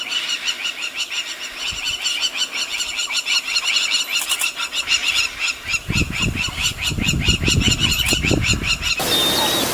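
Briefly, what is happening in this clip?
Natural bush ambience: a steady, high-pitched, fast-pulsing chorus with a few low rumbles.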